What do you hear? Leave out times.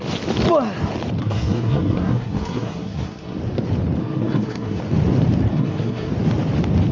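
Wind rushing and buffeting on the microphone of a camera carried by a snowboarder riding through deep powder, mixed with the board's hiss through the snow. The rush is steady throughout.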